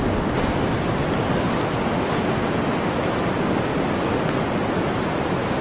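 Steady winter wind ambience: an even low rush of noise with a few faint light ticks.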